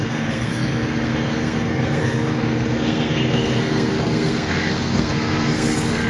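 A steady, unchanging motor or engine hum with several held low tones, and a few faint high chirps over it.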